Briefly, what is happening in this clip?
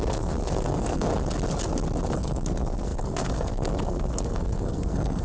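Strong storm wind rushing over the microphone, a steady loud rumble with scattered sharp ticks.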